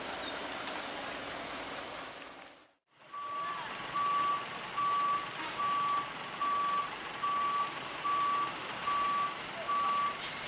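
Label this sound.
reversing alarm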